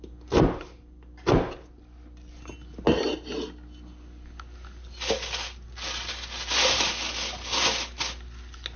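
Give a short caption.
A cleaver chops down through pineapple rind onto a plastic cutting board.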